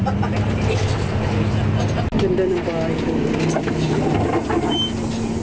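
Steady low hum of a bus engine heard from inside the cabin, with indistinct voices over it. The sound drops out for an instant about halfway through.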